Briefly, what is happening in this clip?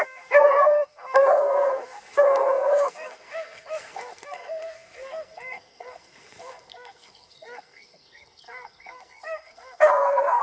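Beagle pup baying on a rabbit's trail: loud runs of short, pitched bays, several in a row, with quieter, choppier yelps between the runs. The voice is the hound giving tongue as she trails the rabbit's scent.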